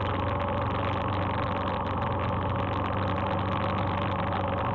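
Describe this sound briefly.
Suzuki KingQuad ATV engine running steadily under load while towing a skier on a rope.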